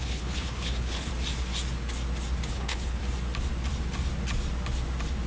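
Flat paintbrush scrubbing and mixing acrylic paint on a paper plate: a quick, irregular run of short scratchy strokes, over a steady low hum.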